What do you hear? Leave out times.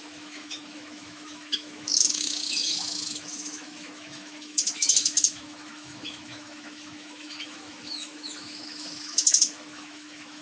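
Blue nuthatch calling.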